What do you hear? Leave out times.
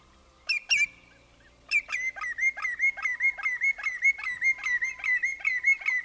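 Common greenshank calling.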